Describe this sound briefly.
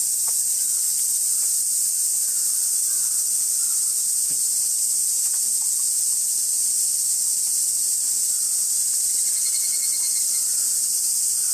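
Steady, high-pitched buzzing chorus of summer cicadas.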